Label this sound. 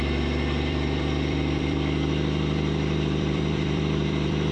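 truck engine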